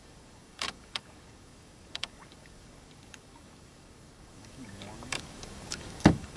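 Canoe paddling: scattered sharp knocks of a paddle against the canoe, with a cluster of louder knocks and clunks about six seconds in.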